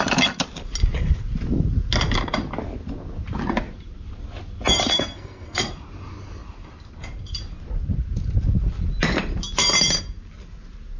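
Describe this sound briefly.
An adjustable wrench and other metal hand tools clinking and clanking against a brass hose tap and its fittings as the tap is tightened on. The sharp knocks come irregularly, two of them ringing out brightly.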